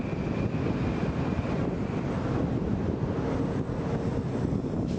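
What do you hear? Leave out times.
Metro-North electric commuter train rolling slowly past close by: a steady rumble from the cars on the track.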